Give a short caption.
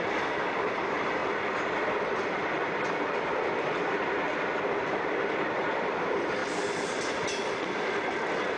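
BCNA covered freight wagons rolling past close by: a loud, steady rumble and clatter of steel wheels on the rails.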